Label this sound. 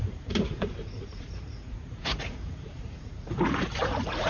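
water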